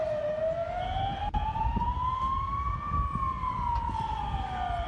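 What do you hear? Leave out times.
Emergency vehicle siren wailing.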